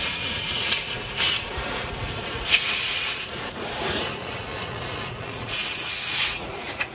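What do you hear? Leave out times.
Oxy-acetylene torch flame hissing steadily on steel.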